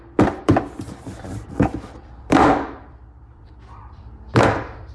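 Close handling of a printed paper sheet: two quick taps, then a few sharp rustling swishes. The two loudest swishes come about two seconds apart.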